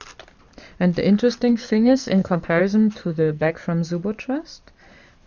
Harmony farm, Choma, Zambia - Talking with Esnart about Ilala crafts
I had just come to Zambia for a couple of days, and at the morning of the interview recording, was about to cross the border back to Binga Zimbabwe. I had brought along as a little gift for Esnart, one of the ilala bags by Zubo women; and this is one of the subjects discussed here in conversation. We are comparing the bag produced by Zubo with some other ilala bags, we happen to have at hand. The interview is thus in parts particularly addressed to the Zubo women, as Esnart’s feedback, knowledge sharing and solidarity message to the women in the Zambezi valley.